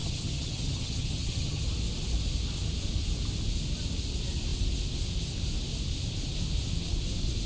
Zhoushan Rd., Da’an Dist., Taipei City - Walking in the university
Walking in the university, Visitor, Cicadas cry
Taipei City, Taiwan, 25 July 2015, 18:49